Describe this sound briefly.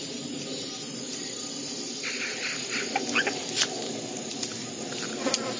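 Amazon parrot nibbling and tearing a leaf with its beak: a few sharp clicks and two short runs of rapid crackling clicks over steady background noise.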